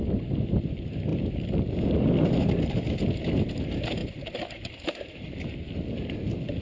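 Mountain bike rolling fast over a dirt singletrack: wind buffeting the camera microphone in a loud low rumble, with tyre noise and the bike knocking and rattling over bumps. The rumble eases a little about halfway through.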